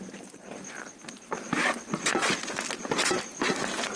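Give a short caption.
Fingers squishing and mixing soft mashed food on a steel plate, with chewing mouth sounds.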